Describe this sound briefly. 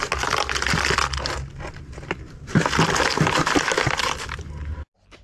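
Wet cement being packed into a pot around a wooden post: two spells of scraping and pouring.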